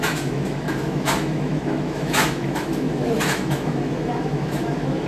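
Light knocks and clicks from paint jars and a brush being handled on a tabletop, about one a second, over a steady low hum.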